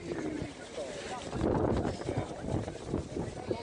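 Indistinct voices and shouts of players and spectators, with wind noise on the phone's microphone and a louder burst a little before the middle.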